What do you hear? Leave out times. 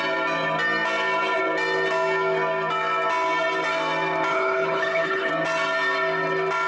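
Several bronze church bells, swung by electric motors, ring together in a continuous full peal. Their overlapping strikes and long ringing tones are heard close up inside the belfry.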